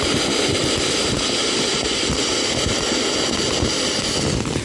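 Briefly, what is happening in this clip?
Air hissing steadily out of an inflatable matte-vinyl toy's single valve while its chambers are pressed to deflate it, with crinkling and rubbing of the vinyl.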